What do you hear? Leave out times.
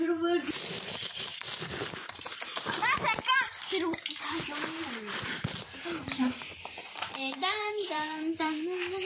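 Children's voices talking indistinctly and making play noises, over rustling and clicking from plastic toy figures being handled.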